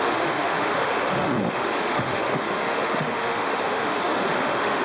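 Whitewater river rapids rushing and churning around an inflatable raft: a steady, loud rush of water.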